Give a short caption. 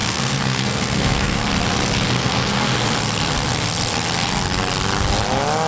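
Several small-car demolition derby engines running hard together, revving up and down again and again.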